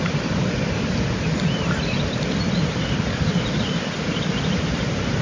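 Outdoor background: a steady low rumble, with a few faint, high chirps from distant birds about one and a half to four and a half seconds in. The slug's feeding itself is not heard.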